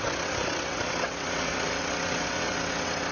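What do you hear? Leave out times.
Engine of a Split-Fire 3255 two-way log splitter running steadily at working speed while logs are split, the sound dropping briefly a few times.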